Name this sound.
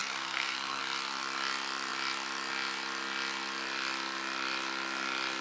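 impact driver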